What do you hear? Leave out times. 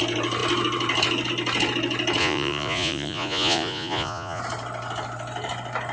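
A JCB 3DX backhoe loader's diesel engine runs steadily while the backhoe digs, with frequent rattles and scrapes from the bucket and arm.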